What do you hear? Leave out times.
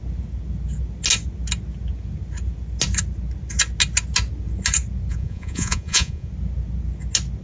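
Sharp plastic clicks and snaps from a PopSockets PopPuck fidget toy as its pucks are pushed, popped out and snapped back in.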